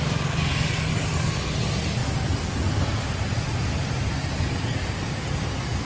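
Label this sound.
motorcycle engine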